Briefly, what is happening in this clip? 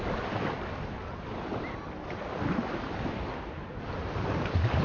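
Waves washing on the beach and wind buffeting the microphone.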